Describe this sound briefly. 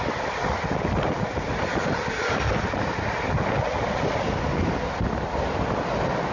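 Container freight train running through a station.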